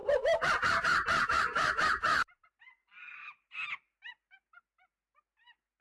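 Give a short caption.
Primate calls.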